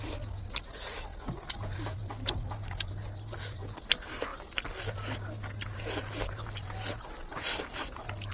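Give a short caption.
Close-miked chewing and wet mouth clicks and smacks from eating chewy pork intestines and rice by hand.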